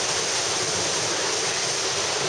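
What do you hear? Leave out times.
Ocean swell surging into a rock sea cave and blowhole: a loud, steady rush of churning water and spray.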